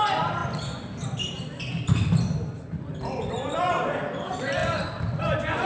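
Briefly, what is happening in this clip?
Live basketball play on a hardwood gym floor: the ball bouncing, sneakers squeaking in short high squeals, and players and spectators calling out, all echoing in the gym.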